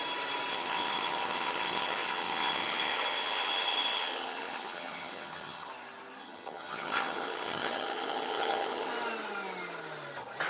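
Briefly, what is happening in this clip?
1969 Hoover Floor-A-Matic rug and floor conditioner running, its electric motor whining as it spins the scrubbing brushes.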